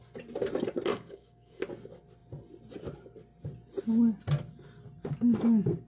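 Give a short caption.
A paperboard milk carton and kitchen things being handled at a sink.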